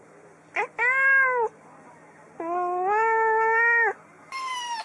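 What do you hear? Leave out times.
Domestic cat meowing.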